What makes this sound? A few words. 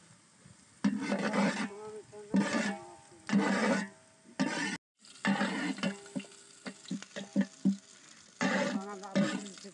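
frying pot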